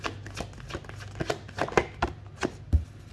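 Tarot cards being shuffled by hand: a run of quick, irregular soft flicks and taps of the cards against each other, thinning out a little before the end with one duller knock.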